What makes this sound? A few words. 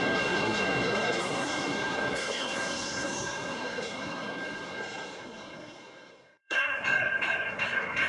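level crossing bell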